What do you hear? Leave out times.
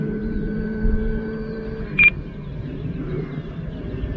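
Distant electric motor and propeller of an E-flite Carbon-Z Cessna 150T RC plane in flight.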